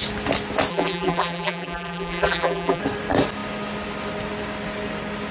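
Small clicks, taps and squishy rustles of hands handling a plastic skincare product close to the microphone, with one sharper click about three and a half seconds in. After that only a faint steady hum remains.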